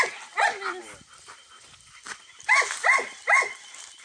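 A dog barking: two barks near the start, then a quick run of three barks about three seconds in.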